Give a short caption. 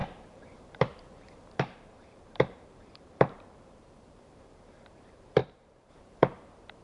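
Axe chopping wood in sharp, separate strikes.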